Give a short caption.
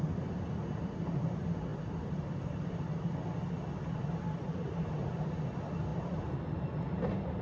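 Postojna Cave's tourist train running on its track, heard from aboard an open car: a steady, loud running noise with light clicks from the wheels.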